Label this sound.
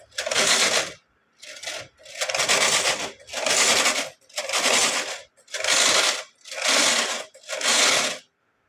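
knitting machine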